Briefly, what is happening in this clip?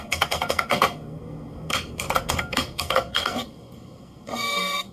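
Keys clacking on a large mechanical keyboard in two quick runs as a command is typed.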